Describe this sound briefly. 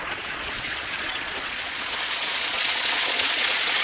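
Water running in a small forest stream.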